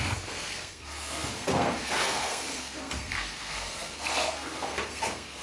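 Grappling on foam mats: bodies, shin guards and gloves scuffing and bumping irregularly, with a sharp thump at the start and another about one and a half seconds in.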